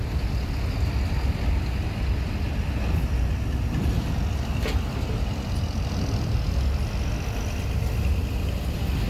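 Coach bus diesel engine running under load as it climbs a steel ferry loading ramp, a loud, steady low rumble. Two short sharp clicks come through, about four and a half seconds in and again near the end.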